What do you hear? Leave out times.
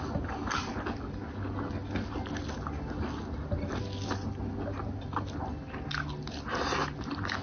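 Close-up chewing of rice and curry eaten by hand: wet mouth clicks, lip smacks and chewing.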